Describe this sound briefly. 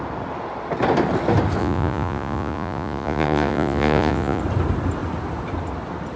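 Midtown street traffic: a steady hum of engines and tyres, with four louder swells as cars, taxis and vans pass close by.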